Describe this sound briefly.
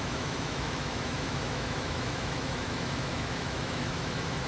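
SEPTA Silverliner IV electric multiple-unit train at the platform.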